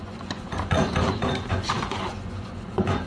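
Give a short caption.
Plastic coffee cup and its cardboard box being handled: irregular clicks, knocks and scraping as the cup and its lid are pulled out of the box.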